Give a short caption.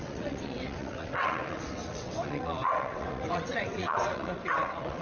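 A dog barking: several short, sharp barks at uneven intervals over the steady chatter of a crowd.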